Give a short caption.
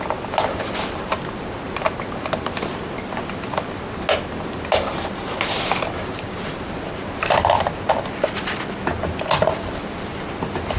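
Irregular small plastic clicks and taps as a screwdriver prises at the glued-on top jaw of a 1992 Playskool Teddy Ruxpin's plastic head.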